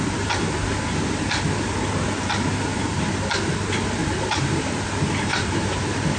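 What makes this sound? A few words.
clock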